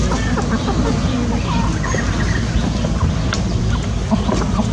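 Chickens, a cockerel with chicks, clucking and peeping softly in short calls. There is one sharp tap about three and a half seconds in and a few more near the end.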